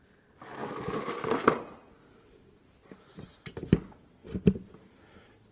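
Oil pump pushing thick gear oil through a hose into a tractor's front hub: a rush of hissing noise for about a second, then a few sharp knocks.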